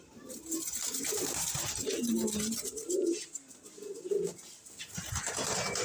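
Domestic pigeons cooing, a series of low, wavering coos. About a second in there is a brief flurry of rustling and clicks.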